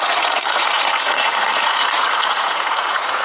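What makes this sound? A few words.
liquid pouring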